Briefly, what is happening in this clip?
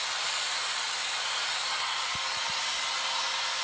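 Handheld blow dryer on its cool setting, running steadily with a steady motor whine under the rushing air, blowing acrylic paint across a canvas.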